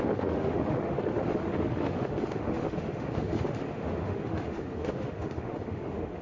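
Wind rushing over the microphone of a bicycle coasting downhill at speed, with the tyres rumbling on the tarmac; the rush gradually gets quieter.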